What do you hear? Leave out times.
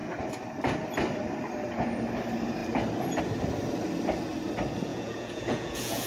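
Meitetsu local electric train pulling into the platform and slowing to a stop.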